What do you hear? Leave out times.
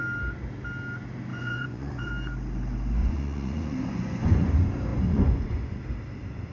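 Case 721G wheel loader's diesel engine running steadily while clearing snow, with a few louder surges of rumbling.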